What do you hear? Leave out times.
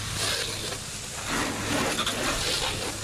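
Water spraying from a garden hose nozzle onto a pickup truck's body and wheel: a steady hiss and splatter that swells and eases as the stream is moved.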